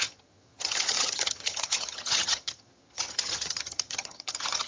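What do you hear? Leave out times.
Clear plastic bags wrapped around plastic model-kit parts sprues crinkling as they are handled.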